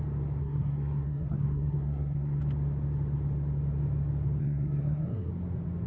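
Inside the cabin of a 2015 Chrysler 200S with a 3.6 Pentastar V6 and a muffler delete, cruising at highway speed in ninth gear around 1500 rpm: a steady, mellow low exhaust rumble over road noise, without drone. About five seconds in the note steps up slightly and gets a little quieter.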